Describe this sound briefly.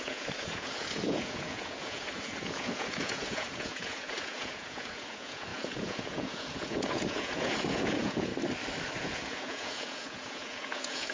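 Mountain bike rolling along a rocky desert dirt trail: wind rushing over the microphone, with the tyres crunching on gravel and small rattles and clicks from the bike.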